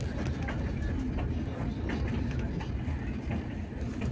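Tren Patagónico passenger train running along the track, heard from inside the carriage: a steady low rumble with scattered light clicks.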